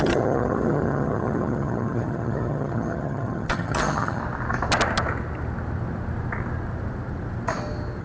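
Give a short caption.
Skateboard wheels rolling over concrete, building up on the approach.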